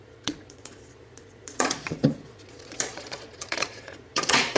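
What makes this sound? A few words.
camera shutter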